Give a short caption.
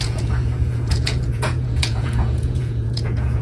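Scattered light clicks and knocks from handling a battery cable, copper lug and lever crimping tool, over a steady low hum.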